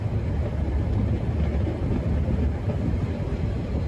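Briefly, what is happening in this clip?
Metre-gauge passenger train running along the track, heard from a coach's open end platform: a steady rumble of wheels on the rails.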